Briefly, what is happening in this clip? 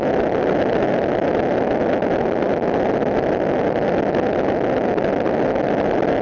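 Kawasaki ER-6n motorcycle cruising at a steady highway speed: a loud, even rush of wind on the action camera's microphone over the parallel-twin engine and tyre noise.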